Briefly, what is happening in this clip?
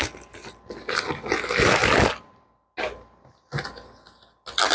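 Plastic postal mailer crinkling and rustling in repeated irregular bursts as it is handled and opened.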